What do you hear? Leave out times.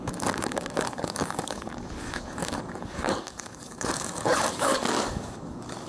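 Plastic crinkling and rustling as it is handled, in irregular crackly bursts.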